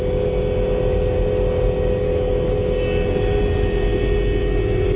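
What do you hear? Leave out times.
Case TV450 compact track loader's diesel engine and hydraulically driven snow blower attachment running steadily, heard from inside the closed cab as an even drone with a steady hum over a low rumble.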